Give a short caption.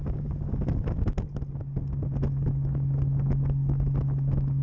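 Motorcycle engine running at cruising speed.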